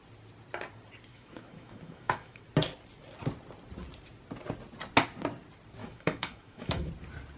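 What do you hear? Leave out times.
Scattered light clicks and taps of a mini Phillips screwdriver working the screws of a Dell Latitude E6440's bottom cover, and of the small screws and the plastic cover being handled and set down on a table.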